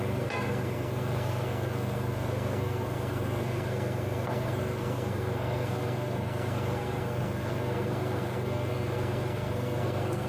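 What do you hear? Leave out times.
Steady low machine hum in a kitchen.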